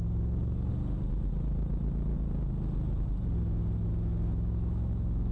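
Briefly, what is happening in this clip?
1996 Buick Roadmaster's LT1 V8 engine running under way, heard inside the cabin: a loud low drone whose pitch shifts with speed and throttle.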